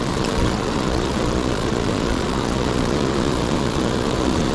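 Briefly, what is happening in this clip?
Rough surf breaking and washing over rocks in a steady rushing.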